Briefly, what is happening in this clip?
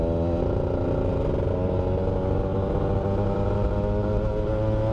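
Yamaha F1ZR's single-cylinder two-stroke engine heard from the bike while riding.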